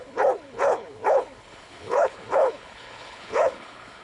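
A dog barking seven times: four quick barks, then a pair, then a single bark near the end.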